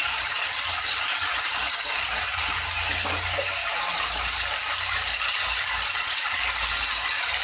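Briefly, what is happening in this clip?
Masala paste with tomato and onion frying in oil in a steel kadai: a steady sizzling hiss.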